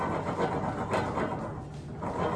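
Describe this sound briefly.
Silicone spatula stirring shrimp through thick chili sauce in a stainless steel saucepan, giving a wet stirring noise in two long spells.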